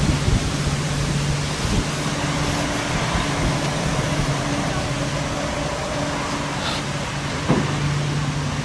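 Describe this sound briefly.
A vehicle engine running, with road and wind noise.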